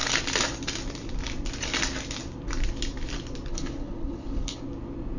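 Foil trading-card pack wrapper being torn open and crinkled by hand: dense crackling for about three seconds, then thinning to a few scattered crinkles.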